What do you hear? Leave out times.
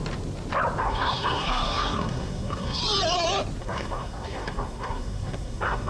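Animals calling in rapid runs of short, repeated notes.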